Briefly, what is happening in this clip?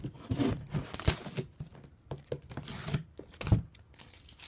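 Tape being torn and peeled off a plastic rearing cup to unseal it: a series of short ripping and crinkling sounds in clusters, with the plastic lid and cup clicking and scraping as they are handled.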